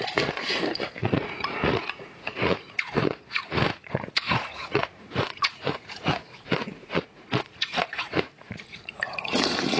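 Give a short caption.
Close-up biting and chewing of a thin sheet of sweet ice, with many sharp crunches and crackles.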